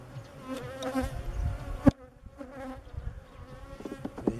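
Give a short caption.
Honey bees buzzing in a steady hum around an open hive.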